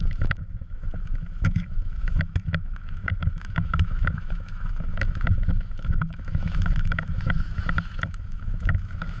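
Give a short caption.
Drift trike riding and sliding over snow: a heavy, continuous rumble with wind buffeting, many short knocks and rattles, and a steady high whine throughout.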